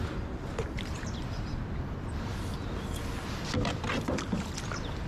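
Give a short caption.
A canoe being paddled.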